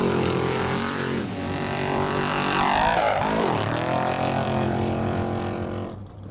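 Off-road desert race trucks' engines running at high revs as they race past. About two and a half to three and a half seconds in, the engine note drops and then climbs sharply, as a truck takes a jump. The sound fades out near the end.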